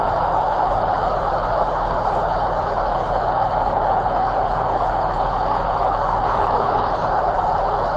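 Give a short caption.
Steady drone of a single-engine piston light aircraft's engine and propeller in level flight, heard in the cockpit.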